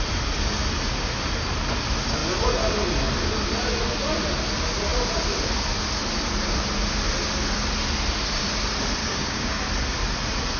essen, rathaus galerie, entry to subway
Im Zugangsbereich zu den U Bahnen. Geräusche von Passanen, der Rolltreppenanlage und der Bodenreinigungsmaschine eines Reinigungsteams.
at the entrance to the subway station. souns of pasengers, the moving stairways and a cleaning machine
Projekt - Stadtklang//: Hörorte - topographic field recordings and social ambiences
Essen, Germany